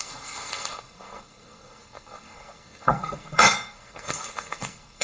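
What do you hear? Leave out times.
A table knife sawing through the crust of a crusty white bread roll, a run of crackling, scraping strokes.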